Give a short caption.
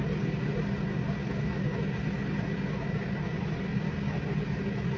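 A steady low mechanical hum with a faint thin high whine running through it, unchanging throughout.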